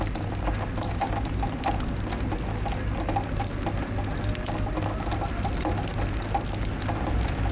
La Rochelle, France - Its raining
A constant rain is falling on La Rochelle this morning. Water is falling from a broken roofing.
26 May